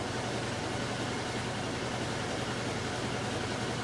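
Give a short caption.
Whirlpool-built direct drive top-load washer in spin, its basket and agitator turning at speed.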